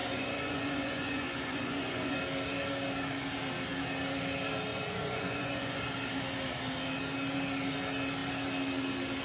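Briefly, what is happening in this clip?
Bagless upright vacuum cleaner running steadily, a constant motor whine over the rush of air.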